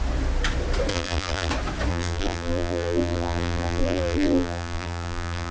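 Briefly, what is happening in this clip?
Dönek pigeons cooing over and over inside their coop, with clusters of sharp clicks and scuffles among the birds.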